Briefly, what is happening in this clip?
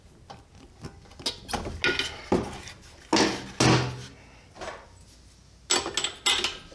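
Metal hand tools clinking and knocking against a small Honda mower engine as the spark plug boot is pulled off and the spark plug is worked loose. The clinks are irregular.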